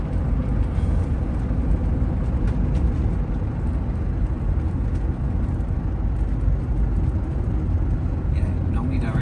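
Engine and tyre noise of a camper van heard from inside its cab while driving, a steady low rumble. A voice starts to speak near the end.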